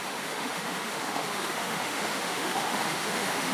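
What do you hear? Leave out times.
Running water of a forest stream: a steady, even rush of flowing water.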